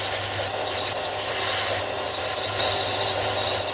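Clarke 4" x 36" bench belt sander running with a Micarta pick handle pressed against the moving belt by hand. A steady motor hum sits under the rasp of the abrasive on the resin laminate, and the rasp swells briefly a few times as the piece bites harder.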